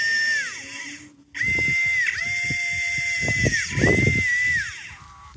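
Electric drive motors of a 3D-printed 1:32 scale RC bulldozer whining as it drives over sand: a short spell, then a longer one of about three seconds, the pitch gliding down each time it eases off. Underneath there is gritty crunching from the tracks in the sand.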